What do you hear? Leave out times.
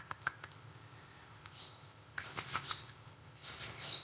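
Blue-naped mousebird chattering.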